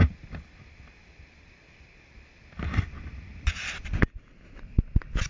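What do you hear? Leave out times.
A canoe knocking and scraping on the wooden rails of a portage ramp as it is hauled by hand.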